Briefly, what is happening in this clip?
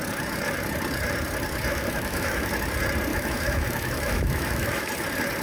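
Bicycle being ridden on a paved street.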